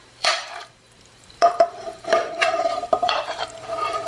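A ceramic spoon knocking and scraping against a metal frying pan while scooping minced meat out of it: one sharp click, then from about a second and a half in a run of clicks and scrapes, each leaving the pan ringing briefly.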